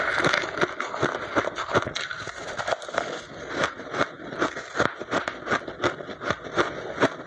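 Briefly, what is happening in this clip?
Close-up crunching of blended (crushed and refrozen) ice being chewed mouthful after mouthful: a rapid, dense crackling that keeps on without a break.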